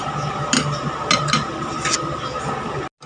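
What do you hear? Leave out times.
Eating sounds: noodles chewed and slurped, with scattered sharp clicks of chopsticks against a ceramic bowl, over a steady hum.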